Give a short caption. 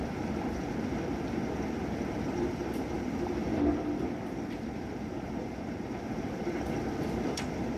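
Thunderstorm rain falling steadily.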